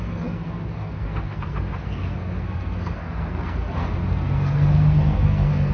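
Soft calls from backyard poultry over a low steady drone that grows louder about four and a half seconds in.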